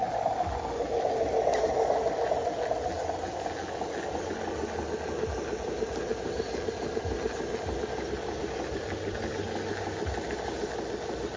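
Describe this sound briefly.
Radio-controlled model Hino semi-truck's electric drive motor and gearbox running steadily as it crawls over grass, a busy gear whirr with a thin whine that drifts up and down with speed.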